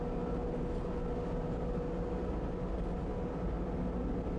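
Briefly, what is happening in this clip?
Volvo B7TL double-decker bus's diesel engine and driveline running under way, heard from the upper deck, with a steady whine that slowly drifts down.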